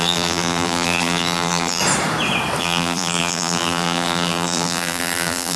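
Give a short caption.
Shallow ornamental garden stream trickling and running steadily over stones and pebbles, with birds chirping and singing at intervals throughout.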